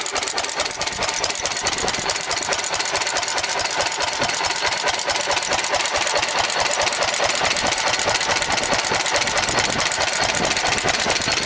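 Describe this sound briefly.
1924 Hobbs open-crank stationary engine running steadily with a fast, even beat, in good running order.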